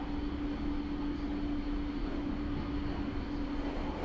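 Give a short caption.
Inside E217-series commuter train motor car MoHa E217-1 running at a steady speed: a constant pitched hum from the MT68 traction motors and their Mitsubishi IGBT inverter drive, over a continuous rumble of wheels on rail.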